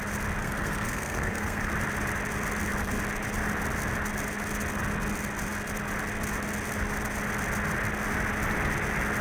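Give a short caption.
Wind rushing hard over the microphone of the onboard camera of an FMS 1280 electric RC trainer plane in flight.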